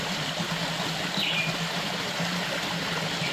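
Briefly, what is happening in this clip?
Outdoor ambience.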